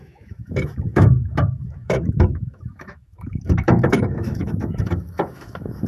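Water slapping and sloshing against the hull of a small fishing boat at sea, with irregular knocks and a few heavy thumps on the boat.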